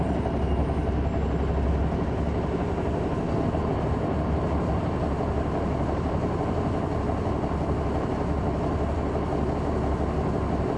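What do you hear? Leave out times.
Caterpillar C9 ACERT inline-six diesel engine of a Neoplan AN459 articulated transit bus, heard from inside the bus, running steadily with a constant engine hum and road rumble.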